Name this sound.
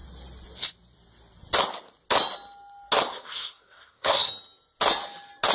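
gunshot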